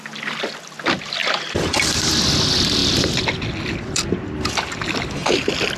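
Wind buffeting the microphone and water sloshing around a kayak at sea, picking up about two seconds in, with a few short sharp clicks.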